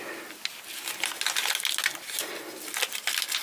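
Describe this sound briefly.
Crinkly plastic Shopkins blind-bag wrapper crinkling and tearing as it is pulled open by hand: an irregular run of sharp crackles.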